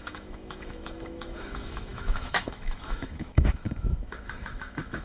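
A sharp click, then a heavy knock as the player's gear bumps the wooden fence, followed by a run of quick light ticks, about five a second, during airsoft play.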